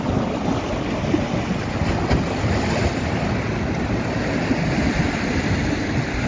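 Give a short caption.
Sea waves washing against shoreline rocks, a steady surf noise with wind rumbling on the microphone.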